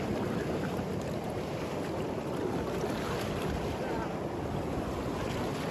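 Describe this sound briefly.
River rapids: fast-flowing water rushing with a loud, steady sound.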